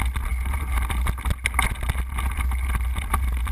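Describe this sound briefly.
Mountain bike riding a dirt singletrack, heard through a camera mounted on the bike or rider: a steady low rumble of tyres on dirt and wind on the microphone, with frequent small rattles and knocks from bumps in the trail.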